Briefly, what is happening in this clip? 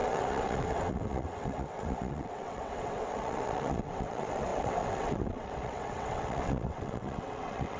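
Continuous rumble of longboard wheels rolling fast over asphalt, a rough steady noise with occasional clacks from the road surface, mixed with wind noise.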